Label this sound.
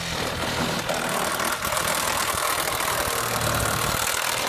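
power tool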